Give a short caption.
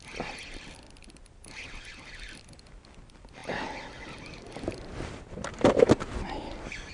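Tsurinoya Nano 2000 spinning reel being cranked against a hooked fish, its gears giving a thin steady high whine.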